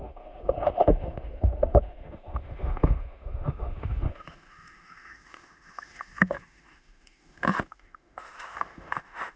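Water splashing and sloshing around a camera held at the surface, with many sharp knocks. About four seconds in it cuts to a quiet, muffled underwater sound with scattered clicks and knocks.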